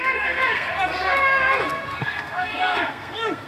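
Several men shouting and calling out over each other, with one short, steady blast of an umpire's whistle that ends just as the sound begins.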